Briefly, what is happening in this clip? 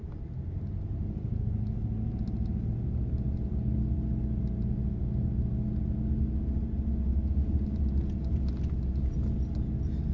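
Four-wheel drive's engine running at steady revs while driving along a dirt track, heard from inside the cab, with a low rumble and scattered clicks and rattles.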